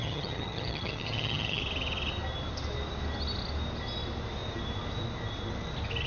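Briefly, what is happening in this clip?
Rainforest ambience: a waterfall's steady rush under a continuous high insect drone.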